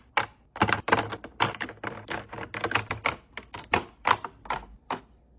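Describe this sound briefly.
Plastic makeup tubes and lip-gloss bottles clicking and tapping against clear acrylic drawer-organizer bins as they are set in one by one.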